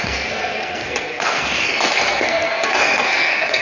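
Badminton doubles rally: a string of sharp racket strikes on the shuttlecock, mixed with players' footfalls and shoe squeaks on the court floor.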